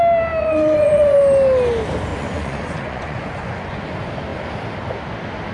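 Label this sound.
wail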